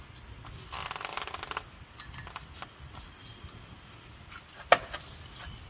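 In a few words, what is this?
ratchet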